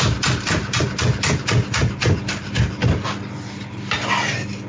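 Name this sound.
knife chopping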